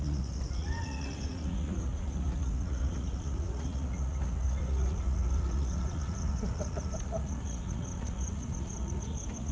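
Night insects chirping in a fast, steady pulsing trill that grows more distinct toward the end, over a low steady rumble.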